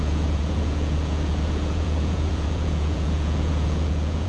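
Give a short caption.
Cabin noise of a Cessna 152 in cruise flight: the steady drone of its four-cylinder Lycoming O-235 engine and two-bladed propeller mixed with airflow rush, its tone shifting slightly a couple of times.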